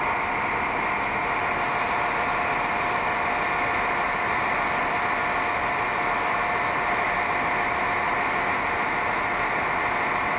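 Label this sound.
diesel train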